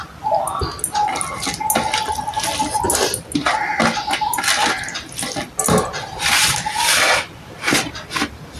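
Fingers mixing cooked rice with hilsa fish curry on a steel plate: soft wet squishing and crackling of the rice, with small clicks and taps of fingers against the plate and eating sounds of the mouth.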